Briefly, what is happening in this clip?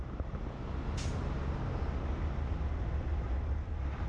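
A semi-truck's diesel engine runs steadily as the tanker rig moves off.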